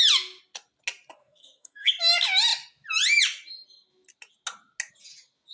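Rose-ringed (Indian ringneck) parakeet giving high-pitched calls in three short bouts: one at the very start, a run of several notes about two seconds in, and one just after three seconds. A few faint clicks fall between the calls.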